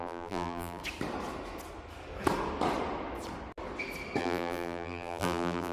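Tennis balls struck by rackets and bouncing on an indoor court, about six hits and bounces at irregular intervals, each knock echoing in the hall. A high squeak holds for a second or so about halfway through.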